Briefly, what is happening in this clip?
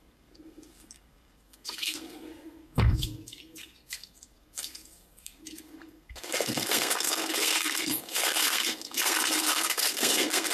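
Soft squishes and small clicks of coloured glue being squeezed out of small plastic bags onto a plate.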